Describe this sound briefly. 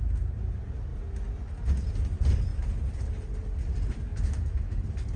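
Steady low rumble of a moving bus heard from inside, its engine and tyres droning, with a few brief rattles and knocks.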